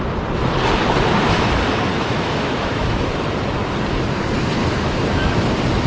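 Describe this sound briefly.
Sea surf washing and breaking over shoreline rocks.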